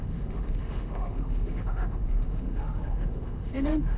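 Steady low engine and road rumble inside the cabin of a moving passenger van, with passengers' voices faint underneath. A woman starts speaking near the end.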